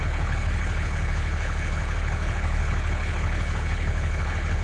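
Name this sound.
engine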